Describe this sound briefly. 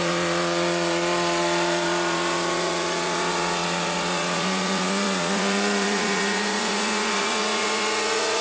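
2.0-litre Ford Pinto four-cylinder engine with a 32/36 twin-choke carburettor, running under load on an engine dyno during a standard baseline power run.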